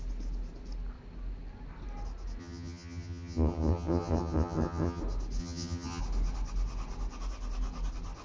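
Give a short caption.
Pencil shading on drawing paper: soft scratchy back-and-forth strokes.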